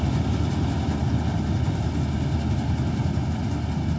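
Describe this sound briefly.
Steady running of a John Deere 4WD tractor-mounted Standard combine harvester's diesel engine and machinery as it harvests paddy.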